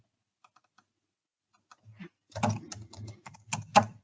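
Typing on a computer keyboard: a few faint keystrokes at first, then a quicker run of keystrokes in the second half, the last one the loudest.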